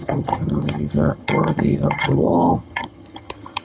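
Hard clear plastic card holders clicking and clacking against each other as they are handled. A voice sounds in several short wordless stretches over the first three seconds, loudest near the end of the third second.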